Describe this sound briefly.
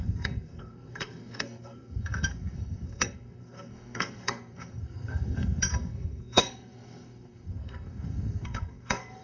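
Metal clinks and taps of hand tools and steel fittings being handled, a relief valve going back into a waterjet intensifier's steel manifold block.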